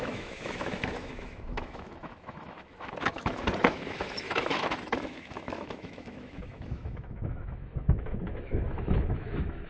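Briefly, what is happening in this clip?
Intense Tracer S enduro mountain bike riding over dirt and rock: tyres rolling and skidding over loose ground in several loud passes.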